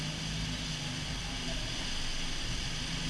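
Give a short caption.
Off-road vehicle's engine running at low revs with a steady low rumble as the vehicle crawls slowly up a rocky waterfall trail.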